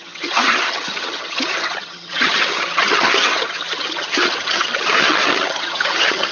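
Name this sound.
water waves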